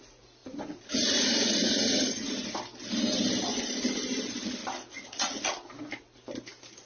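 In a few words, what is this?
sewing machine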